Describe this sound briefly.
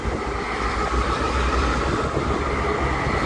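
Norfolk Southern diesel freight locomotive running as it slowly hauls a short string of freight cars along the track, a steady engine drone.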